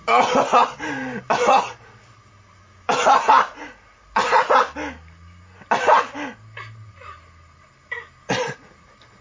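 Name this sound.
laughter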